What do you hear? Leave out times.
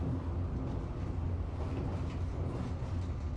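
Tram running along its track, heard from on board: a steady low rumble of wheels and motors with scattered faint clicks from the rails.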